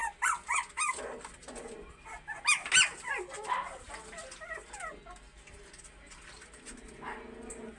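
Young puppies whimpering and yelping in short high-pitched squeals, several in quick succession, the loudest about three seconds in: the cries of litter-mates play-fighting.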